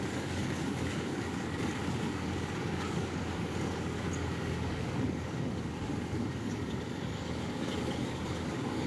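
Kubota rice combine harvester running steadily under load, engine and threshing gear droning together as it slowly cuts lodged, waterlogged rice.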